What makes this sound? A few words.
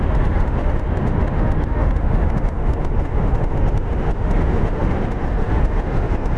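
waterfall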